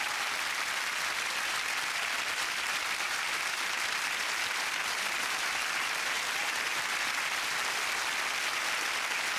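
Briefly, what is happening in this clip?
Studio audience applauding steadily.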